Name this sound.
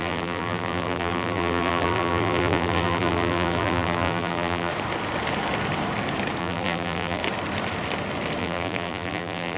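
ambient noise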